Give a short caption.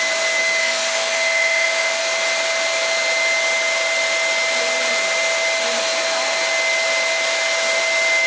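Dyson vacuum cleaners, a V10 cordless stick and a full-size corded model, switched on together and running at full suction in a water-column lift test.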